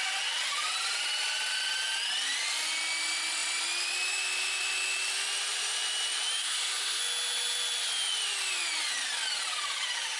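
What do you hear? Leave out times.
Parkside PSTD 800 B2 800-watt corded jigsaw running free with no workpiece. Its motor whine climbs in pitch in several steps as the speed setting is raised from one up to six.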